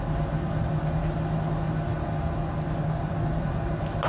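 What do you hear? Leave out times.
Steady low hum of room tone.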